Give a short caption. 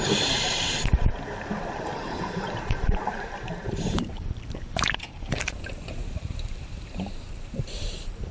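Scuba regulator breathing underwater.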